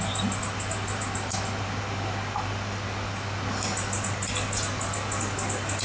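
Sparse light clicks of a computer mouse and keyboard, a few at a time, with a cluster around four seconds in and more near the end, over a steady low electrical hum.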